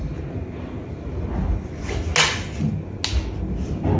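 A sharp click about two and a half seconds in, the loudest sound here, and a fainter one about a second later, as hairdressing tools (a flat iron and a metal sectioning clip) are handled between passes on the hair; a low steady background sits underneath.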